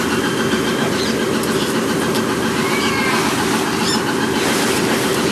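Jack Russell terrier puppy giving a short, high whine about two and a half seconds in, with a few faint squeaks around it, over a low steady hum.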